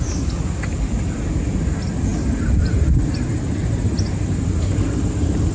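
Outdoor pond-side ambience: a steady low rumble with a few stronger gusts, like wind on the microphone, and faint short bird chirps scattered throughout.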